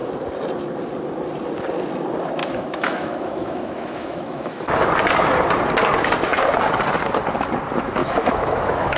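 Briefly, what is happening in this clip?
Skateboard wheels rolling on pavement, a steady rumbling roll with a few sharp clicks.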